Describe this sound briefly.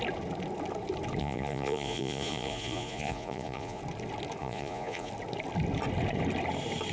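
Scuba regulator breathing recorded underwater.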